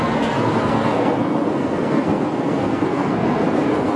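Osaka Metro Tanimachi Line subway train running through a tunnel, heard from inside the car: a steady, loud rumble of wheels on rail with a couple of light clicks.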